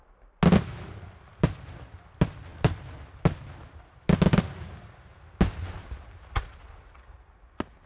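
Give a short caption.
Daytime aerial fireworks shells bursting in a rapid, irregular series of loud bangs, each echoing and fading.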